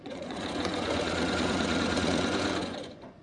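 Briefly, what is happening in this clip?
Bernina sewing machine stitching a seam through quilt pieces in short runs, stopping and starting, about four runs in all.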